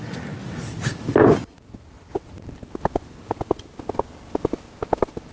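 A steel chisel being stroked along a leather strop on a wooden block, making light, irregular clicks and taps. One louder brief sound comes about one and a half seconds in, before the run of clicks.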